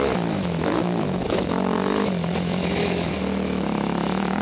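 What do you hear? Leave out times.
Yamaha YZ250F's four-stroke single-cylinder engine under way, revving up and dropping back over and over as the rider accelerates and lets off through the turns on a dirt track.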